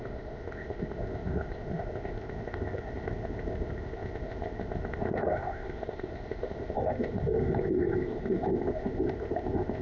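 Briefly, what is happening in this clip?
Underwater sound picked up by a submerged camera: muffled gurgling and water movement with scattered clicks and taps.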